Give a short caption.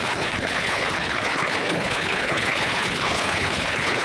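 A string of firecrackers going off in a rapid, continuous crackle.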